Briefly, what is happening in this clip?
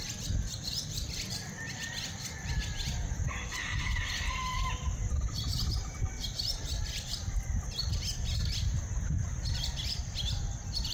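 Many small birds chirping at dawn.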